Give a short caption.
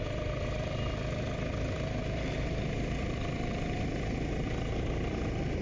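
Racing kart's engine running at speed, heard onboard the kart, a steady loud drone through the laps with its pitch shifting as the kart goes through the corners.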